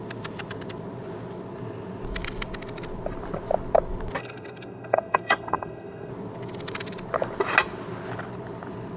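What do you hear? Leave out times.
Small knife cutting raw potato, carrot and onion by hand over a metal pot.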